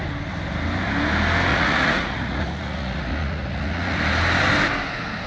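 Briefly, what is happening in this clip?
Chevrolet Silverado pickup's engine revving in repeated surges as it drives through soft, grassy ground, with a rushing hiss that swells with each surge.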